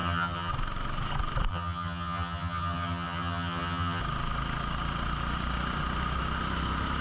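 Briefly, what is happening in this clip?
A 14 hp rental kart engine running steadily during a race, its pitch changing little.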